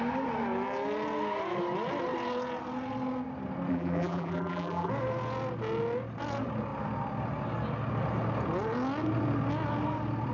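Two drift cars sliding in tandem at high revs, their engine notes rising and falling with the throttle over the noise of the sliding tyres.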